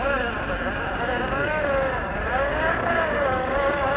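Radio-controlled scale truck's electric drive motor and gearbox whining, the pitch rising and falling as the throttle varies while it crawls over rocks.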